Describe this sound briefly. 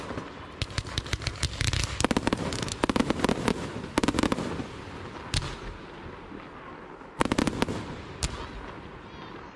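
Aerial fireworks display.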